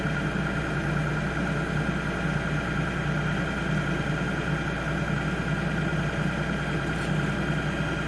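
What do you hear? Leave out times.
Compact tractor's engine idling steadily, unattended, with an even hum that does not change.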